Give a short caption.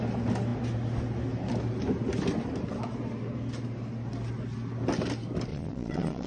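Steady, loud machinery drone with a low electrical hum, with scattered knocks and rattles from an oxy-acetylene torch kit being carried.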